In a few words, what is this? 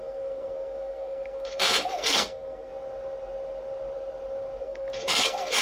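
stepper motor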